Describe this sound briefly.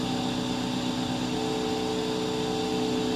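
3D printer running while its hot end extrudes filament freely into the air.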